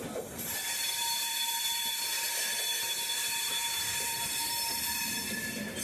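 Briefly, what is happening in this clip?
Indian Railways passenger coaches rolling past close by as the train pulls into the station. A steady rumble carries a held high-pitched squeal of several tones.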